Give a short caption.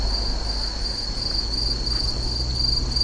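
Crickets chirping in a steady chorus, a high, fast-pulsing trill.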